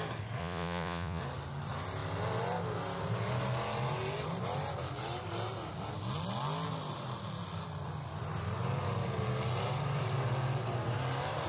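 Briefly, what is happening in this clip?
Several V8 derby cars running hard on a dirt track, their engines revving up and down continuously and overlapping.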